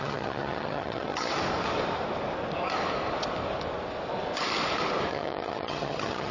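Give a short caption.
Badminton rackets hitting a shuttlecock back and forth in a doubles rally.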